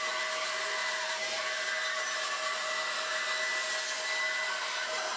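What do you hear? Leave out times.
Bandsaw running steadily while its blade cuts through thick stacked panels of walnut and exotic hardwoods, a constant hum with a faint steady whine.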